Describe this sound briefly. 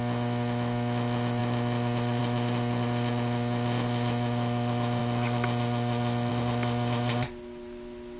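High-voltage AC arc from two neon sign transformers in parallel (15,000 volts) buzzing across an electrode gap, getting louder as the arc is drawn out longer.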